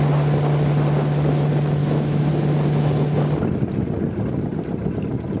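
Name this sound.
outboard motor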